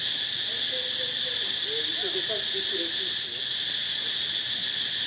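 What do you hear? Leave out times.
Steady chorus of insects, crickets or cicadas, droning on several high tones without a break.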